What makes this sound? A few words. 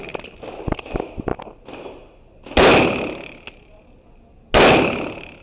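gunshot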